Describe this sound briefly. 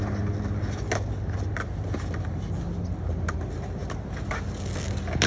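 Skateboards clacking on concrete a few times at a distance, over a steady low hum.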